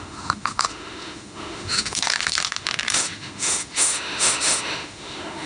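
Aerosol can of green spray paint: a few clicks and a quick rattle about one and a half seconds in, then several short hisses of spray.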